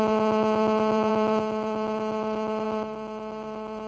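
A loud, steady electrical buzz at one constant pitch, dropping a little in level twice, with no speech over it: a hum in the sound system or recording chain.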